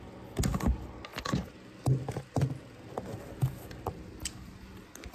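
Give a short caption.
A phone handled right at its microphone: irregular taps, knocks and rubbing thuds of fingers and hands against the phone as it is set down and propped up on a surface.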